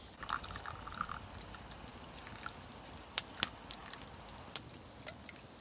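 Coffee being poured faintly into a bamboo cup, with a few light clicks and knocks.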